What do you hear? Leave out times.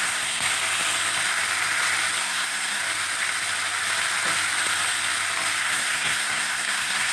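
Fish pieces shallow-frying in hot mustard oil in a kadai: a steady sizzle.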